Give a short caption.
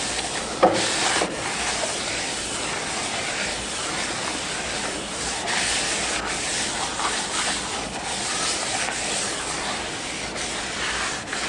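Paper towel rubbing oil into a wooden bowl spinning on a wood lathe: a steady rubbing hiss.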